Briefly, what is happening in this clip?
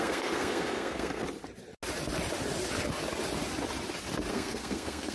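Wind buffeting the phone's microphone.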